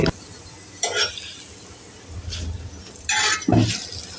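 Sparse, quiet kitchen handling sounds: a few light clinks and scrapes of a utensil against a cast-iron tawa, with a soft knock near the end as a paratha is turned over.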